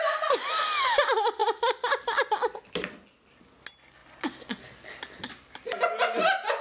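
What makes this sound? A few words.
laughter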